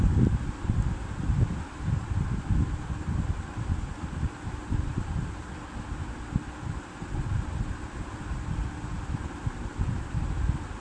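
Low, uneven rumble of moving air buffeting the microphone, with a faint steady hum underneath.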